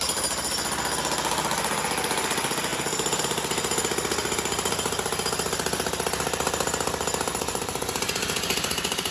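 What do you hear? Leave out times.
Bosch Brute electric breaker hammer running.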